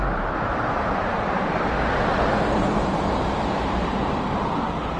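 A car driving past on a town street, its tyre and engine noise building to a peak around the middle and then easing off.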